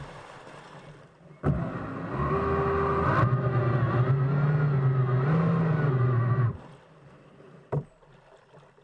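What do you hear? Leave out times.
Electric jet drive of a homemade jet kayak whining under power with water rushing past the hull.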